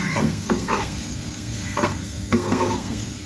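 A steel spoon stirring and scraping fried onion-tomato masala around a nonstick kadai, with several short scrapes over a steady sizzle of frying.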